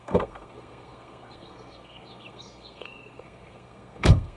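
A Maserati sedan's door is shut with one heavy thump near the end, after a softer knock just after the start. Faint bird chirps are heard in between.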